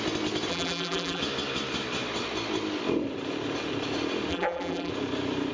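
Yamaha YZ125 two-stroke single-cylinder dirt bike engine, with a VH aftermarket expansion-chamber exhaust, running just after being kick-started for the first time since a rebuild with a new piston kit. The throttle is blipped a couple of times, about two and a half and four and a half seconds in.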